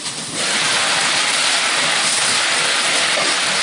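Thick sweet-and-sour sauce boiling hard in a pan, a steady bubbling that comes in about half a second in; the sauce is being reduced until it thickens.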